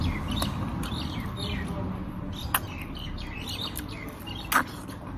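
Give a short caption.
Wet slurping, sucking and smacking mouth sounds of a person eating ripe mango, biting and sucking the fibrous pulp. Many small clicks and smacks.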